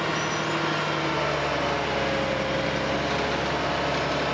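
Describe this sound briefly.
Engine of the machine lowering the precast concrete septic tank on chains, running steadily.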